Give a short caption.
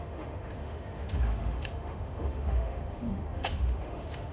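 Close-up eating sounds of a person eating rice and chicken curry by hand: fingers mixing and scraping food on a steel plate, with chewing and many scattered sharp mouth and finger clicks. A steady low rumble runs underneath.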